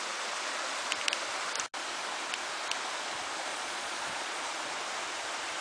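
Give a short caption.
Mountain stream rushing over rocks and small cascades, a steady even hiss of water.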